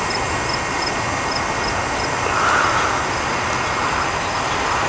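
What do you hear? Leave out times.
Outdoor rural ambience.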